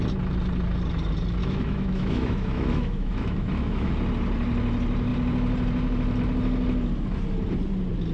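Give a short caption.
Valmet 602 tractor's diesel engine running under work, its revs rising and falling several times with some clatter from the machine.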